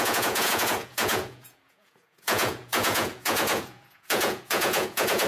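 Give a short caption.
Kalashnikov assault rifles firing close by.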